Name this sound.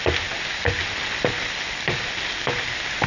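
footsteps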